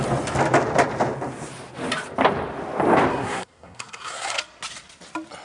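Large wooden panels and a box being shoved and scraped across a concrete floor, a loud grinding clatter that stops abruptly about three and a half seconds in, followed by a few lighter knocks as the pieces settle.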